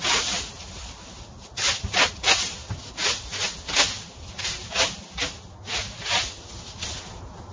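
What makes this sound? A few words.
string trimmer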